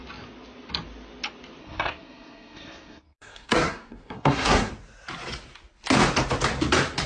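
Hard plastic clicks and knocks of a game controller being pushed into and handled in a 3D-printed under-desk holder: three light clicks in the first two seconds, then louder separate knocks, ending in a dense run of clattering as a drawer slides.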